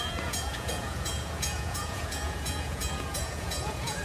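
Small steam locomotive working slowly past the platform, its exhaust chuffing in an even beat of about four puffs a second over a low rumble from the running gear.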